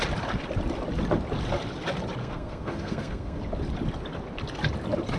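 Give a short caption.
Strong wind buffeting the microphone in an uneven low rumble, with water slapping and splashing against the hull of a small boat.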